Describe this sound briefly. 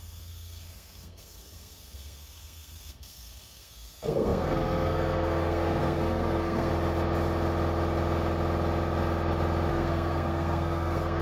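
Air spray gun hissing steadily as paint is sprayed onto a car's hood.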